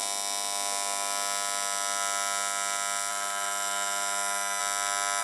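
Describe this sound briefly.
AC TIG welding arc on aluminum from a Longevity Tigweld 200EX set to 90 Hz AC frequency.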